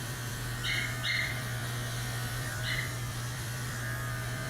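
Small cordless pet clipper buzzing steadily as it trims the hair between a dog's rear paw pads, with three short sharper buzzes at about one and three seconds in as the blade works into the pads.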